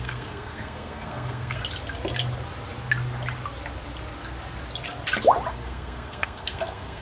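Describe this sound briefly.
Water dripping and splashing lightly in a shallow inflatable paddling pool as a child moves a plastic toy through the water among floating plastic balls.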